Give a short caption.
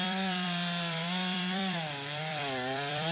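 Two-stroke chainsaw bucking a large oak log. The engine note dips and recovers repeatedly as it loads up in the cut.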